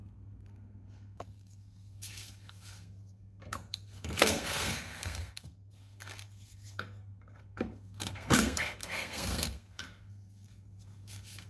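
Cordless drill-driver run in two short bursts, each about a second long, backing out the two screws that hold a tail-light housing.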